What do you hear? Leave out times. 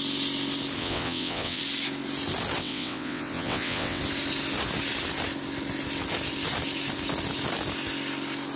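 The two small cooling fans of a 3Com Baseline Dual Speed Hub 24 (3C16593) running with a steady hum and hiss; one of the fans is excessively noisy. Short clicks and knocks break in here and there.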